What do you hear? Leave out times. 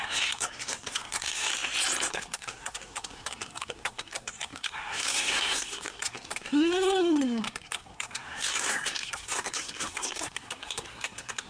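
Close-up eating sounds of a person chewing cooked crab meat: rapid wet lip-smacking and chewing clicks throughout.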